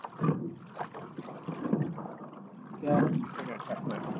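Coxed eight rowing shell paddling at light pressure: water rushing and splashing along the hull and oar blades, with a louder knock and splash at each stroke, about every two and a half seconds.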